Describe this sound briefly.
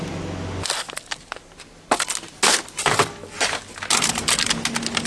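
Plastic-wrapped grocery packs being handled and put in a plastic shopping basket: scattered sharp crinkles and clicks.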